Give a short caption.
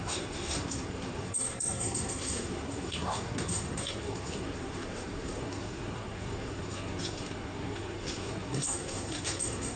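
Table-eating sounds: a fork and fingers clinking and tapping on plates in scattered light clicks.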